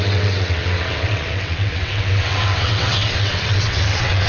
Lillingstone Dayrell with Luffield Abbey, UK - british motorcycle grand prix 2013
moto3 warmup 2013 ... lavalier mics ...